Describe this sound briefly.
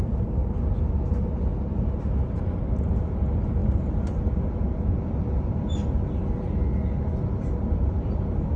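Passenger train running, a steady low rumble of wheels on rails heard from inside the carriage.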